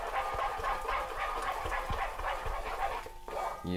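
Eggs sizzling and crackling as they fry in hot oil in a pan, stirred with a wooden spoon.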